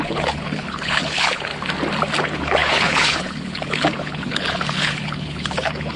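Water splashing and dripping as a fishing net is hauled in by hand, in irregular splashes over a steady low hum.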